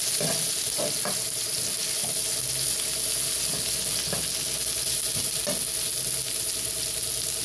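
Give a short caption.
Chopped onion and garlic sizzling steadily as they sauté in oil in a nonstick wok, with a spatula scraping and clicking against the pan as they are stirred.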